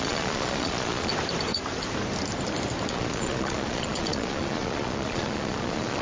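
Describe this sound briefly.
Surf washing against a rocky shoreline: a steady rush of water.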